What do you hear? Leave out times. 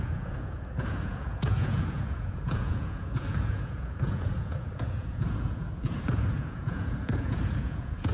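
Basketball bouncing on a hardwood gym floor, dribbled in short irregular series of single sharp bounces, over a steady low hum.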